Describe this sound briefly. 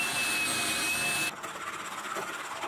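Small electric drill running steadily as its bit bores into a plastic part, broken by several abrupt cuts.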